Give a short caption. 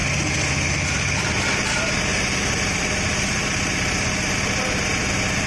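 An engine running steadily.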